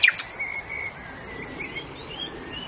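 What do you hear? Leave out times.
Several small birds chirping and calling.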